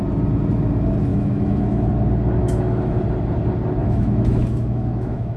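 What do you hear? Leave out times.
Mercedes-Benz O530 Citaro city bus engine running steadily as the bus drives, heard from inside the passenger cabin. The engine note shifts a little in pitch, with a few light clicks from the cabin.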